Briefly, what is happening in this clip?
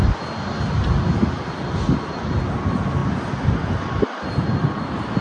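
Wind buffeting the microphone: a gusty low rumble that surges and drops in bursts, with a faint thin tone coming and going above it.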